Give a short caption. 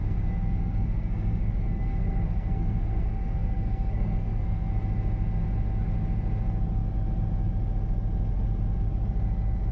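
Helicopter in flight heard from inside the cabin: a loud, steady low drone of the rotor and engine, with thin high engine whine tones running over it.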